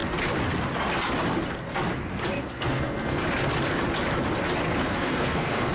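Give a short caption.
Humvee diesel engine running under load while driving off-road, heard inside the bare metal cabin, with the body rattling over rough ground.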